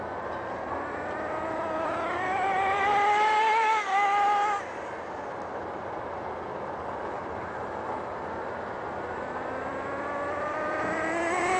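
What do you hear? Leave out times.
HPI MT2 nitro RC monster truck's small two-stroke glow engine screaming at high revs, its whine rising as it accelerates and dropping as the throttle eases, over and over.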